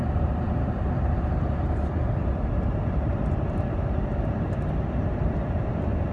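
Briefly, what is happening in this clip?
Steady road and engine noise inside the cabin of a truck driving at highway speed.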